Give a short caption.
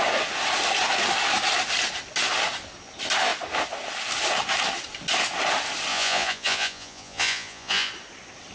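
Metal shovel blade scraping and crunching into a heap of crushed stone and gravel, stroke after stroke at an uneven pace.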